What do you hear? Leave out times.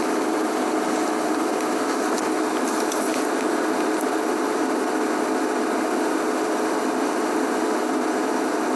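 A steady mechanical hum with hiss, unchanging throughout, with a few very faint ticks.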